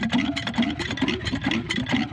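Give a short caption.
Chinese-made small single-cylinder diesel engine running steadily with a rapid, even chug, driving a centrifugal irrigation water pump.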